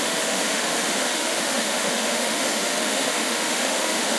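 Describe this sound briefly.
Shallow rocky stream rushing over boulders through small cascades: a steady, even wash of water noise without let-up.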